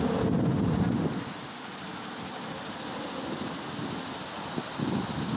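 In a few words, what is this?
engine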